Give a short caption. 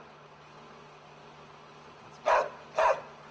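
A large white long-haired dog barking: about ten short, sharp barks, some single and some in quick pairs.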